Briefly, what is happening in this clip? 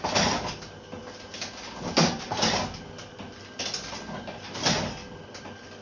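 Fifty-year-old platen letterpress printing machine running. A few light clicks come first.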